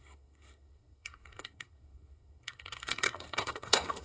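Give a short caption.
Handheld paper border punch pressed through the edge of a sheet of paper.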